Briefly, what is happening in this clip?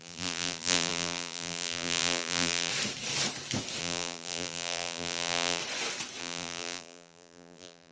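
Cardboard and plastic packaging rustling and crinkling as a boxed pet dryer is unpacked, with many scattered clicks and knocks.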